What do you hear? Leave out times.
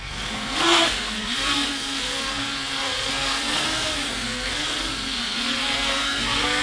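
XK X251 brushless quadcopter's motors spinning up.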